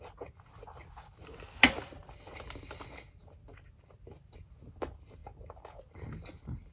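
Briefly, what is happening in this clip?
A person chewing a mouthful of roast beef hoagie on a crusty toasted roll, with wet, crunchy chewing and many small mouth clicks.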